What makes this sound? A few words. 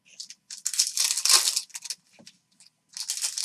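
card pack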